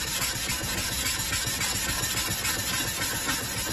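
Steel card scraper edge, held upright in a wooden guide block, being rubbed back and forth on a sharpening stone: a steady gritty scraping. The edge is being honed flat to remove the marks a file left on it.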